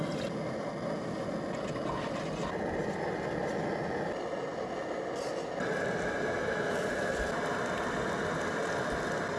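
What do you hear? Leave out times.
A lit canister camp stove's burner rushing steadily.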